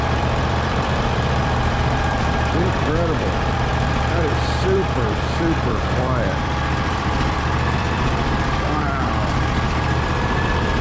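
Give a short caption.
Briggs & Stratton Vanguard engine electric-started on choke.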